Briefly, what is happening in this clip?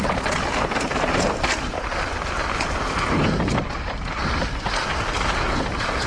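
Wind rushing over the microphone of a mountain bike descending a dirt trail, with tyres rolling over the dirt and the bike rattling over bumps. The rush is steady.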